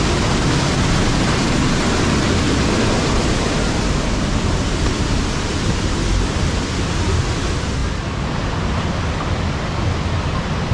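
Fast-flowing river water rushing, a steady hiss with no breaks; the highest part of the hiss thins a little about two-thirds of the way through.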